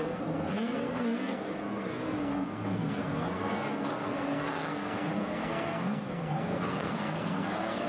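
Several speedway stockcar engines running together, revving up and down with their pitches overlapping and crossing.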